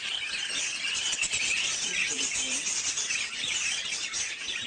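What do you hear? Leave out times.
Parakeet nestlings calling without pause in a steady, squeaky, raspy chorus. These are the begging calls of chicks asking the hen for food.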